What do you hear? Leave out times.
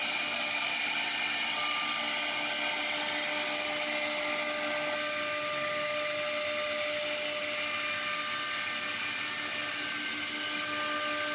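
Three-head CNC woodworking router (M1325K3) machining a laminated wood panel: a steady spindle whine over the rush of the dust extraction.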